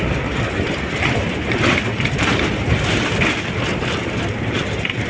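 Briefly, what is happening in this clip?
Train carriage in motion across a bridge, heard from inside: a steady rumble of wheels on rails with irregular clattering.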